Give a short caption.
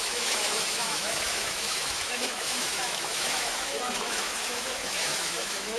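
Water splashing and churning from a swimmer doing front crawl, the arm strokes and kicks making a steady wash of splashing noise.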